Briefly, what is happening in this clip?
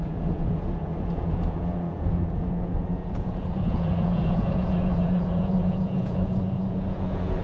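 Golf cart driving along a street, its motor giving a steady low hum with some road noise underneath.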